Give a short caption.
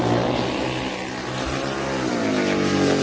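Speedway motorcycle engine running on a dirt track, the drone swelling and fading as the bike comes round and passes, its pitch sweeping up and down with each pass.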